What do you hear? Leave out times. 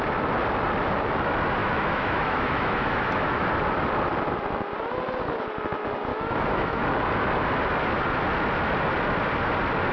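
Wind rush and the whine of a small electric RC plane's motor and propeller, heard from the plane's own onboard camera in flight.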